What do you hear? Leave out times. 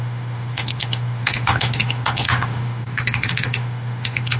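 Typing on a computer keyboard: light keystrokes in short irregular bursts with brief pauses between them. A faint steady low hum runs underneath.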